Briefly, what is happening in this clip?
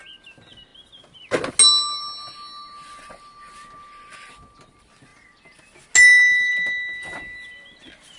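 Small tuned handbells struck one at a time.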